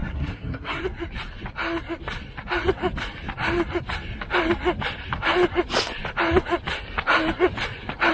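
A runner breathing hard at race pace, with rhythmic gasping breaths a little over once a second, over quick, regular footfalls on asphalt.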